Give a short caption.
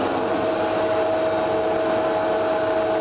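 Roller laminate press running, a steady machine drone with a constant pitched hum over it, as a laminated board passes through its rollers.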